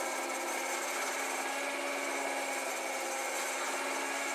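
Electric stand mixer running steadily, its beaters whisking cake batter in a steel bowl, with a constant motor hum.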